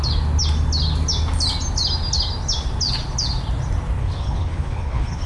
TP Rauenberg - Sunday park ambience
place revisited on a spring Sunday afternoon. Birds, city hum, promenaders. Nothing special happens.
(Sony PCM D50, DPA4060)
19 April, 14:50